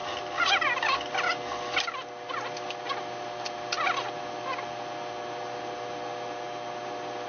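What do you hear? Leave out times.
Industrial sewing machine stitching in three short bursts, its speed rising and falling within each run, over a steady hum.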